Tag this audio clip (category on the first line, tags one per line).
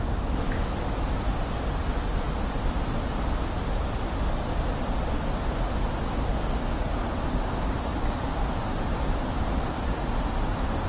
Soundscapes > Nature
Dendrophone
phenological-recording
soundscape
data-to-sound
field-recording
alice-holt-forest
modified-soundscape
weather-data
artistic-intervention
sound-installation
nature
raspberry-pi
natural-soundscape